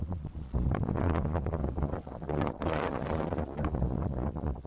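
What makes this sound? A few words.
wind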